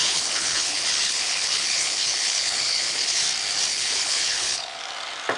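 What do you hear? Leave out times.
Power sander with a round sanding disc running and grinding along pine pallet-wood legs, a steady hissing scrub.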